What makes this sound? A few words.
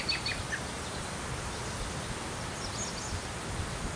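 bird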